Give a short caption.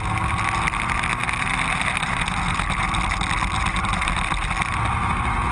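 Racing kart engine running hard at race pace, its pitch slowly rising and falling as the kart speeds up and slows through the corners.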